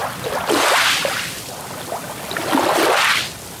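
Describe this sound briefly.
Small ocean waves breaking and washing up a sandy beach.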